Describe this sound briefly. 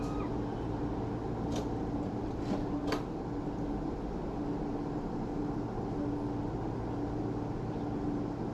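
An MTR MLR electric train standing at a platform, with a steady low hum and rumble.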